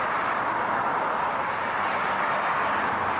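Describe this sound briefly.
Steady noise of busy road traffic, a background track of cars with no siren.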